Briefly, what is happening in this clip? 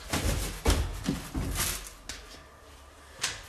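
Handling noise from unpacking a bicycle trailer: a wheel and parts knocking against a hard plastic crate, with rustling of packaging.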